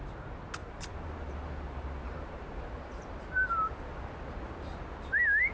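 Two faint clicks, then two whistled notes: a short, slightly falling one about three seconds in and a louder, wavering, rising one near the end.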